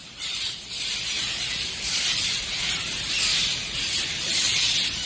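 A large flock of peach-fronted parakeets screeching all at once, a dense high-pitched chatter that swells and fades every second or so.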